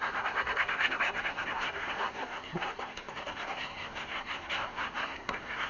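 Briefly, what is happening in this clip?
Tip of a plastic squeeze bottle of liquid glue scratching along the edges of a sheet of patterned paper as glue is run around it: a quick, steady run of small scratches.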